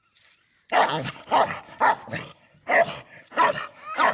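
A dog barking in a quick run of about eight short barks, roughly two a second, starting about a second in.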